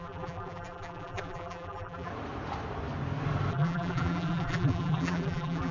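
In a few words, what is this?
scissors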